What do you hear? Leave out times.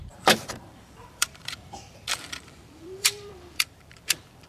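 Channellock Rapid Fire quick-load power screwdriver.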